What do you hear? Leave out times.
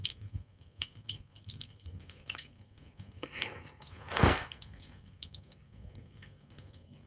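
Water dripping and trickling in many small, irregular drops.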